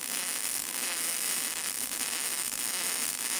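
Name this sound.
welding arc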